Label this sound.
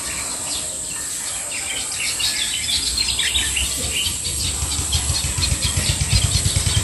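engine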